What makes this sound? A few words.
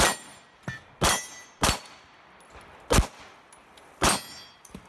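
gunshots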